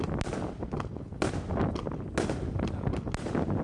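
Lesli Volt! 'Copper Gold' firework firing aerial shots: four loud bangs about a second apart, with smaller pops between them, as the shots burst into gold, red and green stars.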